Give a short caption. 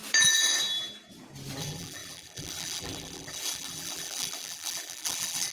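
Clear plastic packaging crinkling and rustling as mixer attachments are unwrapped by hand.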